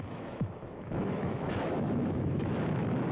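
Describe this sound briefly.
Battle sound of explosions and gunfire.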